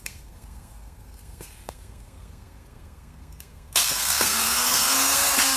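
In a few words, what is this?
starter motor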